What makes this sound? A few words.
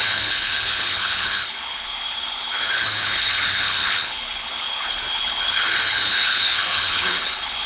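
angle grinder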